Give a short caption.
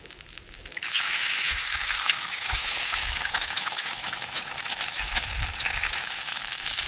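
An egg frying in a hot carbon steel pan.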